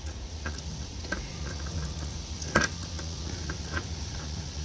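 Small clicks and light clinks of fine silver necklace chains being handled and picked apart by fingers, with one sharper click a little under three seconds in, over a low steady hum.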